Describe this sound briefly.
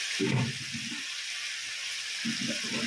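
Onion-and-water masala simmering and sizzling in a kadai over a gas flame: a steady hiss.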